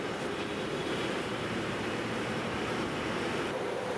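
Fire tender's engine and pump running with a steady, loud drone, driving a hose jet spraying disinfectant.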